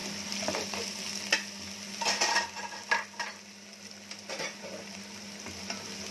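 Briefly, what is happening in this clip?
Chopped onions, green chillies and garlic sizzling in hot oil in a non-stick kadhai, stirred with a wooden spatula that scrapes across the pan in uneven strokes.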